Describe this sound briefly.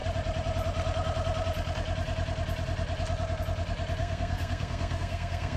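Kawasaki motorcycle engine running at a steady, even pace with a constant whine over a low rumble, as the bike works through a muddy puddle on a dirt track.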